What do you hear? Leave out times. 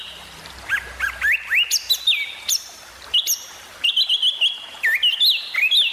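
A small songbird sings sharp, rapid 'tembakan' phrases: bursts of quick, clipped notes that sweep down and up, broken by short pauses.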